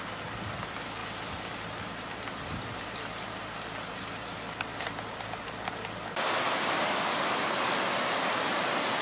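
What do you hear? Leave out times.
Rain falling steadily, a soft hiss with a few scattered drop ticks.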